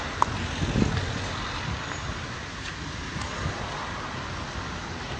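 Road traffic on a city street: a steady rush of cars going by, with one passing close about half a second in and a brief sharp click just before it.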